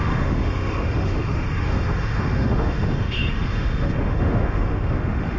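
Wind buffeting the microphone of a moving motorcycle over steady engine and road rumble, with a brief high chirp about halfway through.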